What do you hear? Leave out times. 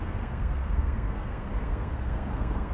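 City road traffic: cars running and passing, a steady hum of engines and tyres.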